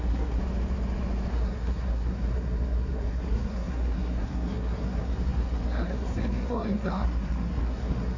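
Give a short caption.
Norfolk Southern diesel freight locomotives running with a steady low engine hum.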